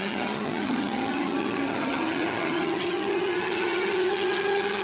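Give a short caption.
Engines of cars running on a dirt track, several at once.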